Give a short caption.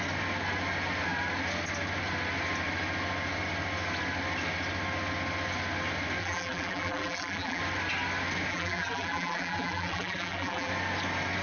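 Diesel engine and hydraulics of a tracked auger drilling rig running steadily, with a slightly wavering whine over a low hum and scattered small clicks.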